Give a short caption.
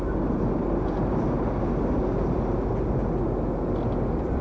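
Steady running rumble of a passenger train, heard from inside the carriage as it travels along the line.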